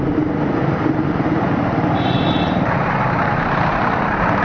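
Bajaj Avenger 220's single-cylinder engine running while the motorcycle rides, mixed with wind and road noise and surrounding traffic. A brief high-pitched squeal comes about two seconds in.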